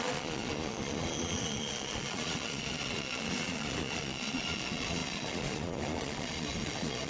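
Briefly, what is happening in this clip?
Thameslink Class 700 (Siemens Desiro City) electric multiple unit moving along the platform.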